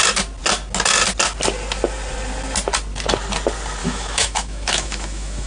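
Piano-key control buttons of a Siemens Trabant RC 601 portable cassette recorder being pressed and released: a string of sharp mechanical clicks, crowded together in the first second and a half, then a few more spaced out.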